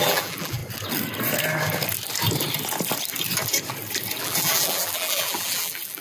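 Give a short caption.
Sheep bleating now and then in the background, with clicks, scraping and crackling as a knife carves a roast turkey on a metal pan.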